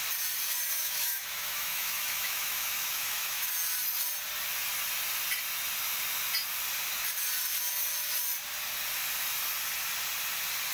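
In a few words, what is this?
angle grinder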